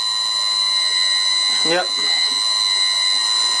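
Electric lathe motor run from a VFD at 10 Hz, giving a steady high-pitched whine of several even tones. The lathe spindle is held by hand at its stepped pulley, so the V-belt slips on the small motor pulley.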